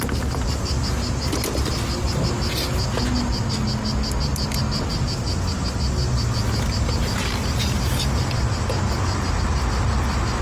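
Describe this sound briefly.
Insects chirring steadily over a low, steady rumble, with a few small clicks and knocks.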